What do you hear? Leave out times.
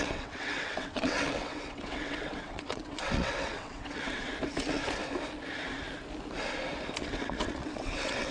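Mountain bike riding a dry dirt singletrack: tyres rolling and crunching over dirt and rocks with a steady hum, and the bike knocking and rattling over bumps now and then.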